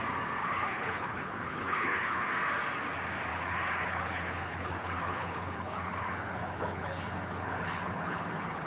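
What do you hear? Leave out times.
Traffic on the streets below.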